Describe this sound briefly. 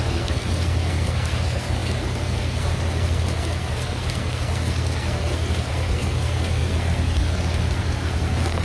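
Outdoor ambience: a steady low rumble under a faint even hiss, with a few faint ticks.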